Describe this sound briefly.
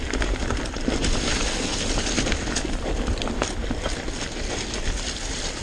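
Mountain bike rolling down a rocky dirt trail: tyres running over dirt and loose stones with frequent clicks and rattles from the bike, and wind rumble on the microphone.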